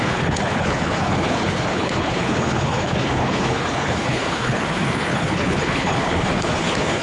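Steady running noise of a moving vehicle, an even rumble with a low hum, holding level throughout.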